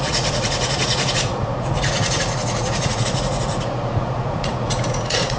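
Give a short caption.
Nail file rasping in quick back-and-forth strokes against the edge of a carbon fiber drone arm, beveling the delaminated edges smooth.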